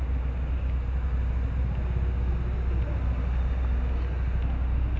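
Steady low outdoor rumble with faint distant voices.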